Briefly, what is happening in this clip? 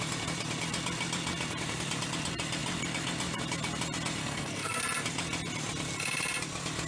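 Husqvarna 3120 XP two-stroke chainsaw idling steadily.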